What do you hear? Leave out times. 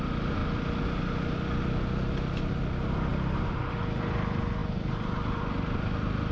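A vehicle engine running steadily with road and wind noise, heard while travelling.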